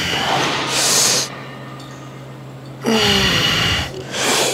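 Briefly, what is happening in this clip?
A man breathing hard and forcefully through several reps of a cable-machine back exercise, a few heavy breaths in a row.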